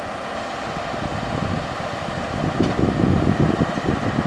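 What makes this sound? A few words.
diesel locomotive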